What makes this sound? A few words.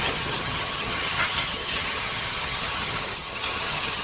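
pressure washer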